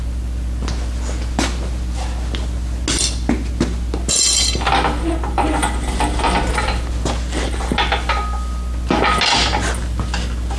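Sheet-steel front section of a Ford F100 pickup bed clinking and clanking against the rest of the bed and its hoist chains as it is hung back in place. A few louder metal clanks stand out among lighter clinks, and there is a short squeak just before the last clank.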